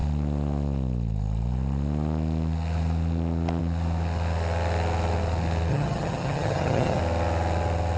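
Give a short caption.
Paramotor engine and propeller running loud and steady close to the pilot.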